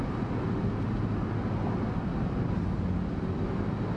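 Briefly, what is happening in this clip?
Steady road noise and engine hum inside a moving car's cabin, a low, even rumble that does not change.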